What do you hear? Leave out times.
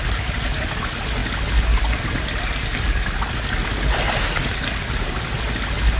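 Steady rushing of running water.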